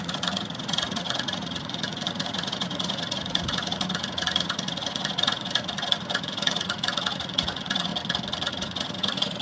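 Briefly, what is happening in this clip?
Coil winding machine switching on and running steadily, winding enamelled copper wire onto a ceiling fan stator for its 360-turn starting coil, with a dense fine ticking over the motor's hum.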